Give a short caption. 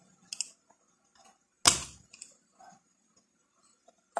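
Flat screwdriver tip clicking and scraping against the metal lock tabs of an electric fan's bushing holder as they are pried up, with small ticks and a few sharp clicks.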